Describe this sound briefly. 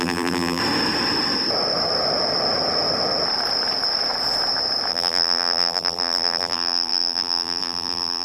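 A steady high-pitched trill of night insects runs throughout, with clicks and clinks of metal camp cookware being handled.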